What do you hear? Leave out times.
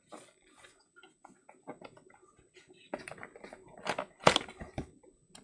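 Cardboard trading-card hobby box being opened and its foil-wrapped card packs handled and pulled out.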